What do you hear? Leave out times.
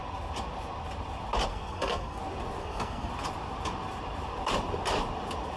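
Wheels of a narrow-gauge railway coach clicking over the rail joints, heard from under the running car: sharp clicks, mostly in close pairs, over a steady rolling rumble. The clicks come closer together and the rumble grows louder as the train gathers speed.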